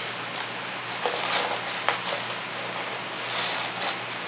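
A few faint clicks and short soft rustles of a paper fries carton being handled, over a steady low hum.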